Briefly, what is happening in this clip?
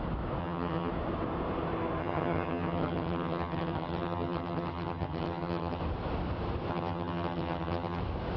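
Steady drone of the EasyStar RC plane's electric motor and propeller heard from the onboard camera, over heavy wind rush.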